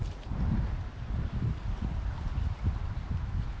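Gusty wind buffeting the camera microphone, a low rumble that swells and drops.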